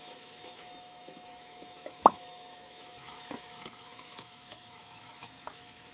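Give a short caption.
Bobbot cordless stick vacuum running steadily with a high motor whine as its floor head is pushed over tile.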